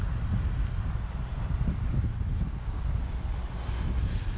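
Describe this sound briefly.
Mazda Miata driven with the top down on a wet road: wind buffeting the microphone and road and tyre noise.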